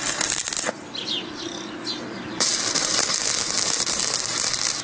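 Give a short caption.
Stick (arc) welding crackling in several separate bursts.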